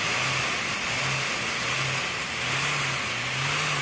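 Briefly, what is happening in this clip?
A minivan's engine running at the tailpipe, its exhaust rushing steadily past the microphone.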